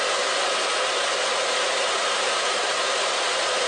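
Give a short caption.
Hair dryer running steadily on high heat, drawing about 1500 watts.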